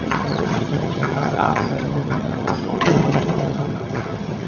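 Chess pieces clicking as they are set down and moved on a board, with a few light clicks in the first two seconds and a louder knock about three seconds in.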